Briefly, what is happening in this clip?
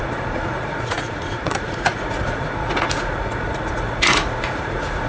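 Scattered light clicks and taps as hands handle thread and a leather vest at a sewing machine that is not running.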